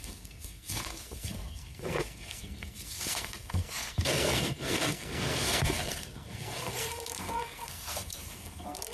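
Handling of plastic feed bins and feed: rustling, scattered knocks and a sharp loud knock about five and a half seconds in, with hens clucking softly in the second half.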